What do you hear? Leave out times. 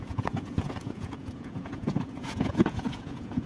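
Fingers smearing margarine around the inside of a textured metal loaf tin, with irregular light taps and scrapes of fingertips and nails against the metal.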